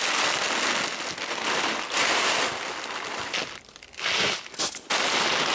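Large plastic sacks crinkling and rustling as they are pulled off a cinder-block oven and bunched up. The rustling comes in uneven loud surges with a couple of brief lulls.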